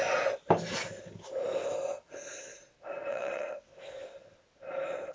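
A man's heavy, wheezing breaths in and out through the mouth, quick and repeated, about eight in a row, as he breathes through the burn of a superhot chili pod in his mouth.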